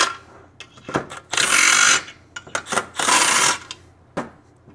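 Cordless power screwdriver running in three short bursts, backing the screws out of a backpack blower engine's muffler, with small clicks of metal parts being handled between them.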